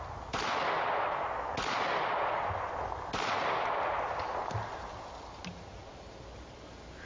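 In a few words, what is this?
pistol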